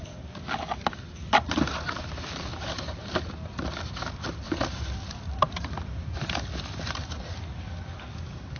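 Cardboard phone packaging being handled by hand: a string of sharp taps, clicks and short scraping rustles as the box and its inner tray are moved and opened, over a steady low rumble.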